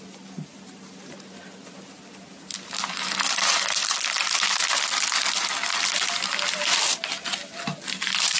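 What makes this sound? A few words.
slime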